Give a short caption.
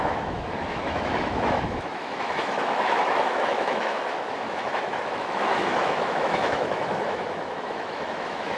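Express train's passenger coaches rushing past at speed close by: a loud, steady rush of wheels and air with clickety-clack of the wheels over the rail joints.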